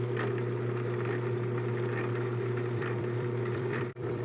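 10-inch Sheldon engine lathe running under power during a screw-cutting pass, with the chuck turning and the lead screw driving the carriage. It gives a steady motor-and-gear hum with a light click roughly once a second, and the level dips briefly about four seconds in.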